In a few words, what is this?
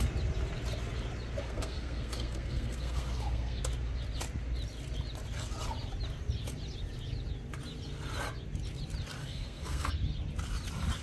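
knocking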